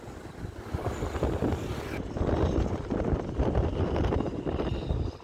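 Wind buffeting the microphone: an irregular low rumble that grows louder about one and a half seconds in and drops away near the end.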